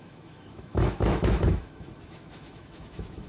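A few light clicks, then about a second in, four quick dull thumps: a glass baking dish full of cake batter knocked down on the counter to settle the batter and knock out air bubbles.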